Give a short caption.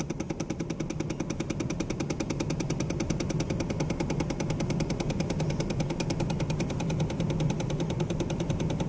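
DIY inkjet bioprinter printing: its stepper motors, salvaged from old CD-ROM drives, drive the print head with a rapid, even ticking buzz.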